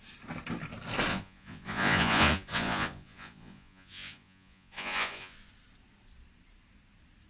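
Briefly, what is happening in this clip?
Hard plastic Lego Duplo pieces being handled and pressed together: intermittent clicks, rattles and scrapes in irregular bursts, with short pauses between.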